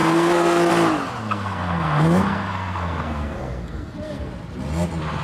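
A car engine revving hard with tyre squeal, as in drifting. The engine note dips and climbs again about one and a half seconds in, then runs on more quietly with the revs rising and falling.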